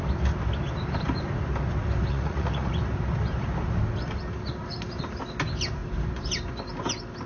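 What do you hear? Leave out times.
Newly hatched chick peeping in an incubator.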